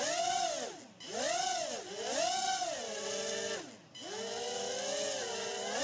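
Eachine QX90C micro quadcopter's four small brushed motors and propellers whining, held in the hand while armed, rising and falling in pitch several times as the throttle is worked. The sound drops almost to nothing twice, about half a second in and about three and a half seconds in.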